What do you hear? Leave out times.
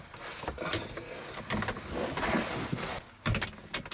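Hands working a clear plastic RV water-filter housing with a plastic filter wrench: irregular plastic clicks, knocks and scrapes as the wrench is fitted and the housing is turned loose.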